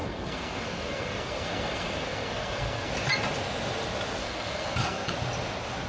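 Factory-floor noise of a bus assembly line: a steady hum of machinery with a sharp metallic clink about three seconds in and two more close together near the end.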